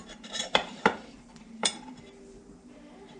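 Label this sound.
chainsaw crankcase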